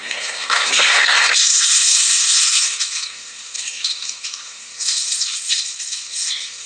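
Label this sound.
liquid pouring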